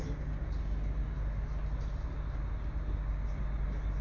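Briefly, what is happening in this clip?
Steady low vehicle rumble with a noisy hiss over it, unbroken throughout.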